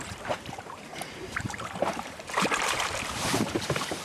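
A hooked European sea bass thrashing at the surface beside an inflatable boat, with a burst of splashing about two and a half seconds in. Scattered small knocks and wind on the microphone run underneath.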